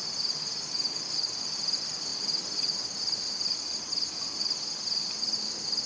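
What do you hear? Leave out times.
Insect chorus: a steady, high-pitched trill pulsing rapidly and evenly.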